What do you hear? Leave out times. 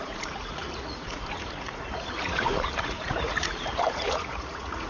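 Fast river current rushing and lapping around a wading angler.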